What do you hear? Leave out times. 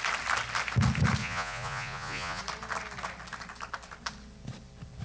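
Congregation applauding.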